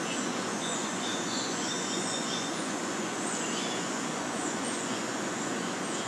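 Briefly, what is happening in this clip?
Outdoor summer ambience: a steady background hiss with a thin, high insect trill.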